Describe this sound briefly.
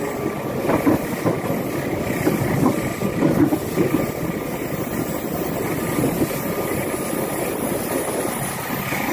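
Argo Bromo Anggrek express train running at speed, a steady rumble of wheels on rail with occasional clicks.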